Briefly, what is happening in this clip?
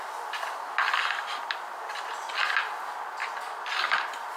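In-shell DAVID Original Jumbo sunflower seeds being cracked open between the teeth close to the microphone.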